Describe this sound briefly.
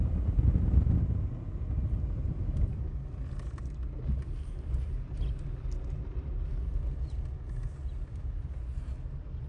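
Car driving, a loud steady low road rumble heard from inside the vehicle.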